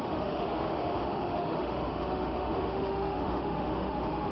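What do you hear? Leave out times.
Inside a 2009 New Flyer DE41LF hybrid bus with an Allison EP hybrid drive and a Cummins ISL diesel, under way.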